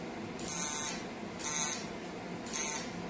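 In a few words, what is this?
laser beep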